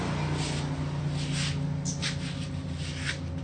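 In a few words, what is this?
engine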